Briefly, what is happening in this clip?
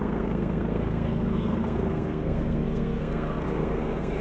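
Street traffic at a city junction: car and van engines running and passing, with people talking nearby.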